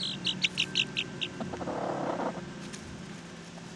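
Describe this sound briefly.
Dust-bathing hens murmuring with low, drawn-out clucks, with four short rustles as dust is flicked through their feathers.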